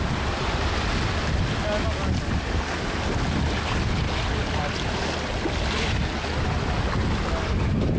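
Wind buffeting the microphone over the steady rush of lake water along the hull of a square-rigged sailing ship under way.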